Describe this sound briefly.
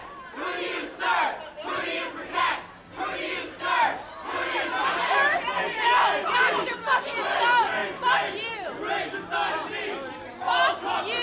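A crowd of protesters shouting over one another, many raised voices at once with no single voice standing out.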